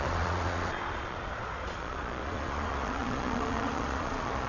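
Steady rumble of road traffic with a low hum underneath, no single event standing out.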